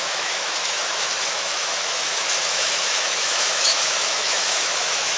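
Steady rush of a shallow stream pouring over rocks at a waterfall ford, a continuous hiss of running water.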